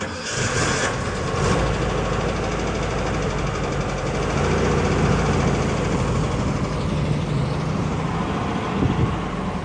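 Volkswagen Bay Window bus's air-cooled flat-four engine cranking and catching just after the start, then running steadily at idle.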